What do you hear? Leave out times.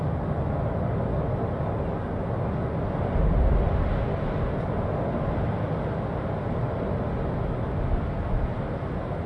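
Cumbre Vieja volcano erupting: a continuous deep rumble from the active vent, steady throughout.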